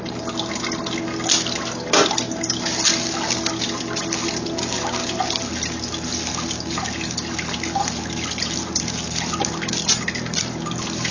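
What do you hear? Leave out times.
Bubble wrap and plastic bendy straws being handled and pressed, giving a constant irregular crinkling and crackling of plastic.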